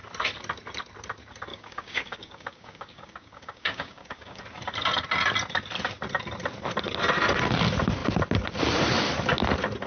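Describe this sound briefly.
Carette tin-plate water elevator toy running: its chain of small buckets clatters steadily through the gears as they scoop water from the tank and tip it into the hopper, with water splashing and trickling back down.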